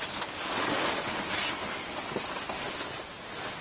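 Bivy bag fabric rustling as it is handled and pulled over a sleeping quilt, with a few small clicks and knocks.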